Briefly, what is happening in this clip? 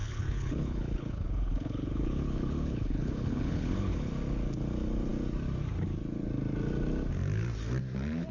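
KTM EXC-F 350 single-cylinder four-stroke enduro bike engine revving hard, its pitch rising and falling with the throttle.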